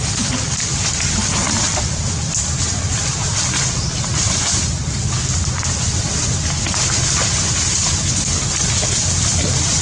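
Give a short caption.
Rustling and crackling of grass and leaves as macaques scuffle and tumble in the vegetation, with scattered sharp clicks.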